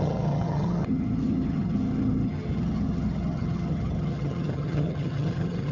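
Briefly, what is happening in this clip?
ATV engine running under way, its pitch rising and falling with the throttle.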